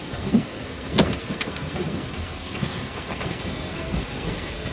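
Water spraying over a car in an automatic car wash, heard from inside the cabin as a steady, rain-like rushing, with a sharp knock about a second in.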